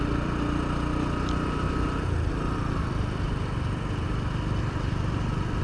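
Bajaj Discover 125 motorcycle's single-cylinder four-stroke engine running steadily at an even, moderate cruising speed, heard onboard.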